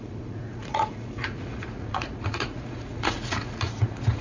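Scattered light clicks and taps, about a dozen, irregularly spaced and sharper in the second half, over a faint steady low hum.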